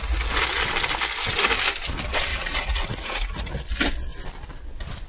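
Plastic carrier bag rustling and crinkling as groceries are taken out of it, with a few light knocks of items. It stops about five seconds in, leaving a quieter even background.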